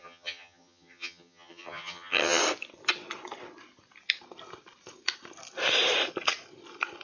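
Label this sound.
eating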